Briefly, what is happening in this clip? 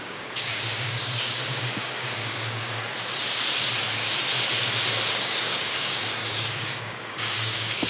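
Izu Kyuko Line train running, a steady rushing noise over a low rumble.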